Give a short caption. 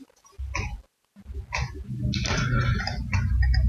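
Computer mouse clicking.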